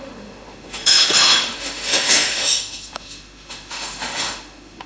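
Metal kitchen utensils clattering: two sharp, ringing clinks about a second in, followed by lighter scraping and handling noise and a few faint ticks.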